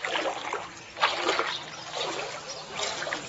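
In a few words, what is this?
water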